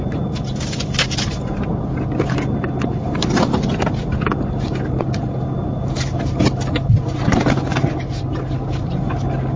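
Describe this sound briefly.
Peel-and-stick plastic backsplash sheets being handled, cut and pressed onto the wall: scattered clicks, taps, scrapes and plastic rustling over a steady low hum.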